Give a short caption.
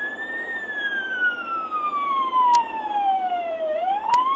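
Police patrol car siren sounding over steady road noise.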